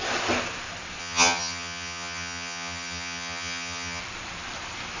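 Snakehead fish and hyacinth bean seeds sizzling steadily in hot spiced oil in an aluminium pan, with a single sharp clack of the metal spatula against the pan about one and a half seconds in.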